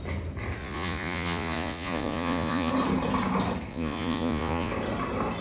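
Water being poured from a plastic jug into a plastic water bottle, running steadily as the bottle fills.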